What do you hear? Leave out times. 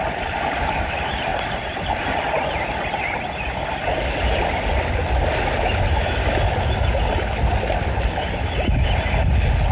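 Wind rumbling on the microphone over small waves washing on a sandy shore.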